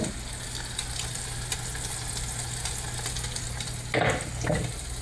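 Small sea robin fillets frying in butter in a pan, a steady sizzle with light crackles. About three and a half seconds in there is a short, loud clatter, with a smaller one just after.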